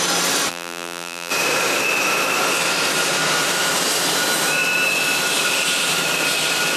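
Hwacheon Hi-TECH 350B CNC turning center finish-turning the outer diameter and face of a carbon-steel (SM45C) workpiece. The cut is a steady hiss, with a thin high whine from the tool that comes and goes.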